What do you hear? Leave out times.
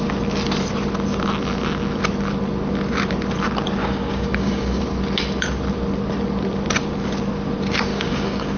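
Whittling knife paring slivers off a small wood carving.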